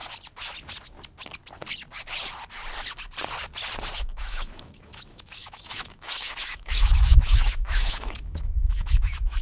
schuh gequitsche
Schoes squeak on a wet surface.
shoes, squeak, wet